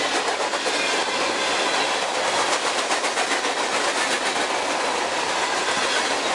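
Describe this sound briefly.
A freight train's cars rolling past close by at steady speed: continuous wheel-on-rail noise with clickety-clack over the rail joints.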